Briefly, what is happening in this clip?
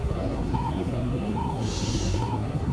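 Birds calling.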